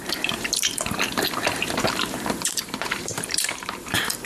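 Wet slurping and chewing as spoonfuls of a milky drink with konjac jelly pieces are sipped and eaten, in many short, irregular clicks and smacks.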